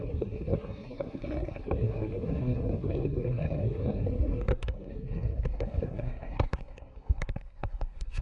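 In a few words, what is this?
water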